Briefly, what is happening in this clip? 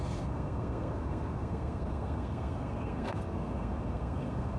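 A golf club striking a ball on a full swing.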